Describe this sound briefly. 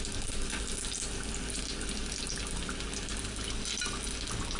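Batter-coated potato slices deep-frying in hot oil, a steady sizzle with scattered crackles and spatters.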